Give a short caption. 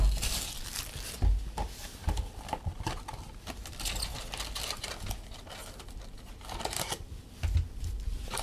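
A sealed box of Panini Contenders Draft basketball cards being torn open by hand: irregular ripping and crinkling of the plastic and foil wrapping, with scattered sharp clicks and rustles.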